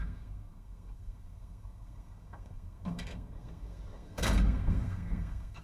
Elevator, Calea Victoriei 91
elevator, bucharest, exit to street